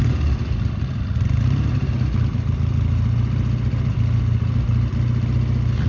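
1977 Triumph T140V 750cc parallel-twin motorcycle engine running steadily at low revs as the bike rolls slowly up.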